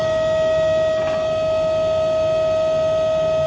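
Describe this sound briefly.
Studer S40 universal cylindrical grinder running.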